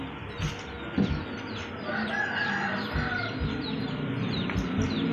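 Chickens in the background: a rooster crowing about two seconds in, amid a run of quick, repeated chirps. A single sharp knock about a second in.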